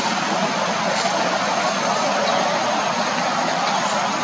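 Steady outdoor background noise, an even hiss with a thin, high, steady whine over it.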